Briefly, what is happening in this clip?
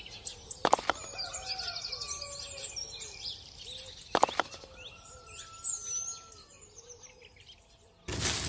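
Birds chirping and singing throughout.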